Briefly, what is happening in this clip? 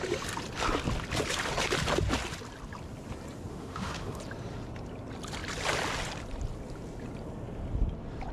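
Water splashing and sloshing around a fishing kayak, with irregular knocks and rustles of handling.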